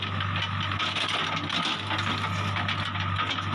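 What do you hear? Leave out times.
JCB 3DX backhoe loader's diesel engine running steadily while its bucket scrapes and scoops soil in a pit, with frequent sharp clatter and cracking from stones and clods knocking against the steel bucket.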